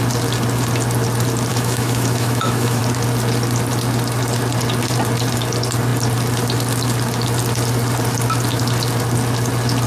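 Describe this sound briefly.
Battered calamari rings deep-frying in hot oil in a pan, a steady sizzle and crackle over a low hum. A few sharp clinks and knocks cut through.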